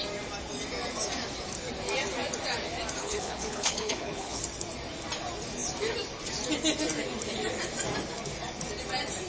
Soundscapes > Urban
marzano-5min-1
Sitting on a restaurant terrace in Budapest, background noise / chatter, some nearby traffic